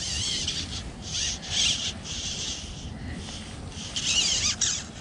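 Fly line being stripped in by hand through the rod guides: about four short hissing pulls, each about half a second, with a gap before the last. Wind rumbles on the microphone throughout.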